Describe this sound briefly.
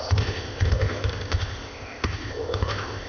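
Basketballs bouncing on a hardwood court as several players dribble, with irregular thuds that often come in quick runs of two or three.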